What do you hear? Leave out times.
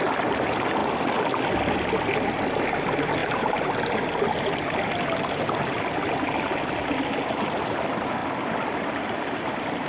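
Shallow stream water flowing and splashing over and between boulders, a steady rushing wash.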